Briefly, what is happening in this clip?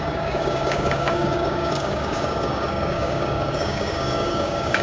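Small electric screw-type oil press running steadily as it presses almonds into oil, a steady mechanical hum with a few faint clicks.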